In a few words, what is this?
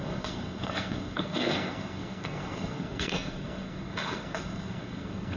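clicks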